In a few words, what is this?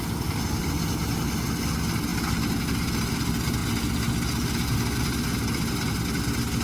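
combine harvester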